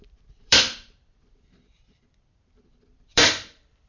Sound effects > Objects / House appliances
Ruler hit2
Wooden ruler hitting wooden chair.
hit, ruler, smack, wood, wooden